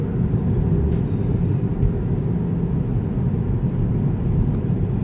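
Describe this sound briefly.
Steady road and tyre noise heard inside the cabin of a Tesla Model 3 cruising at highway speed, about 85 to 100 km/h, a low even rumble with no engine note.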